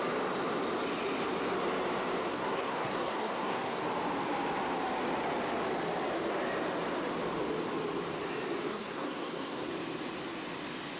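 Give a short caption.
R68 subway train pulling into the station and braking to a stop.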